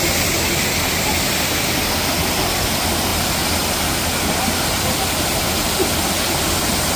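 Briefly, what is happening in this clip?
Waterfall cascading over rock into a shallow pool.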